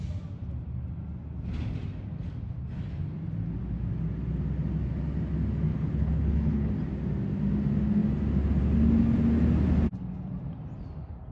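Motor vehicle engine rumble on the street, slowly getting louder before cutting off abruptly about nine and a half seconds in.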